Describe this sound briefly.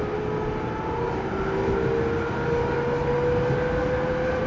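Running sound inside a JR 205 series 0-番台 electric multiple unit motor car: the traction motor and gear whine rises steadily in pitch as the train gathers speed, over the rumble of wheels on rail.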